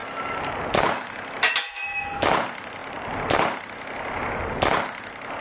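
Ruger SR-22 .22 LR pistol firing CCI Stinger rounds at steel plates: about seven sharp shots at roughly one a second, unevenly spaced. A short metallic ring of struck steel follows the shot about one and a half seconds in.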